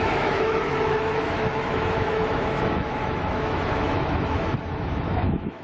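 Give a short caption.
Queensland Rail electric suburban train pulling out of the station past the platform.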